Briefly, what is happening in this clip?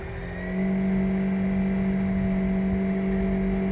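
Drive motor of a radio-controlled model container ship whining in steady stacked tones.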